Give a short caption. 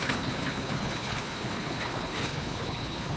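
Hot oil sizzling steadily in a wok as beef balls deep-fry, over street traffic noise.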